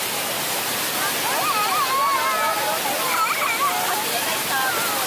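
Ground-level fountain jets gushing and splashing onto wet pavement in a steady hiss, with high-pitched children's voices calling out over it, busiest from about one and a half to four and a half seconds in.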